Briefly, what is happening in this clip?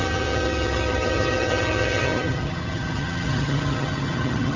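Freight locomotive's multi-chime air horn sounding a series of long blasts with short gaps between them, over the low rumble of the train.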